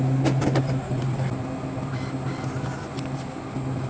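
Vending machine humming steadily, with a couple of light clicks about half a second in.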